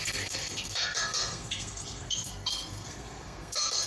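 Metal ladle clinking and scraping against a carbon-steel wok of hot oil on a gas wok burner: several sharp clinks with short ringing and a few brief squeaks, the loudest clanks near the end as the wok is lifted off. A steady low hum from the burner runs underneath.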